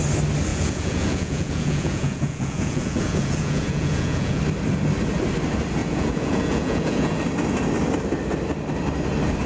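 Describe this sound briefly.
Freight train passing at close range: steady noise of its cars' wheels rolling on the rails.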